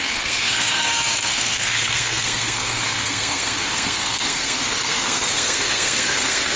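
Steady rushing of water flowing in a drainage ditch after rain, with a faint low hum that fades out about three and a half seconds in.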